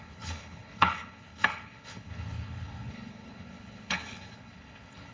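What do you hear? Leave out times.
A kitchen knife chopping young ginger into fine strips on a wooden cutting board.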